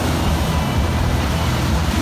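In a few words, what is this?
ocean waves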